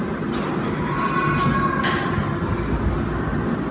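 Steady low background rumble of room noise, with a faint far-off voice about a second in and a brief hiss at about two seconds.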